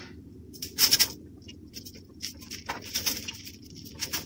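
A steel spoon spreading thick chutney over a dosa on a hot tawa: faint, irregular scraping and dabbing strokes.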